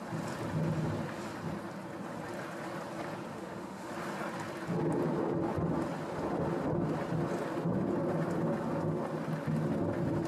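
Heavy downpour with thunder rumbling through it, the thunder swelling about four and a half seconds in and rolling on in several peaks.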